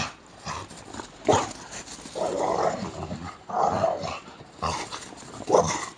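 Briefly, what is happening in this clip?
Boxer dogs play-growling as they chase each other, in short repeated bursts.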